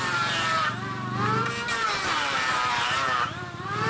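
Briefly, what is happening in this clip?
Handheld electric planer running and cutting along an old reclaimed timber beam.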